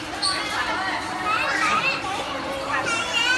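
Children's high-pitched voices talking and calling out over general shopper chatter.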